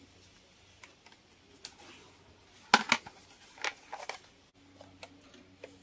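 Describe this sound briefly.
Hard plastic clamshell carrying case of an analog multimeter being closed and handled: scattered light clicks and taps.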